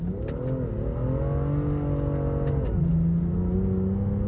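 BMW turbocharged straight-six engine revving under hard throttle, heard from inside the cabin: the pitch climbs over the first second, holds high, drops about three seconds in, then climbs gently again.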